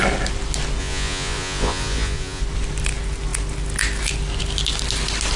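Close-miked chewing of rambutan fruit flesh: soft wet mouth clicks and smacks, sparse at first and coming more often in the second half.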